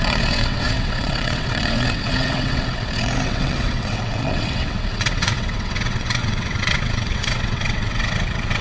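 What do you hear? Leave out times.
ATV engine idling steadily, with a few scattered clicks and knocks.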